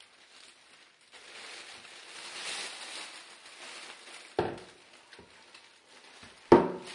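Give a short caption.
Thin clear plastic bag rustling and crinkling as a subwoofer is pulled out of it and unwrapped.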